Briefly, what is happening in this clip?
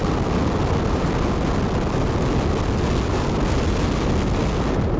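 Steady loud rush of wind on the microphone and engine noise from a Hero XPulse 200 single-cylinder motorcycle riding at speed.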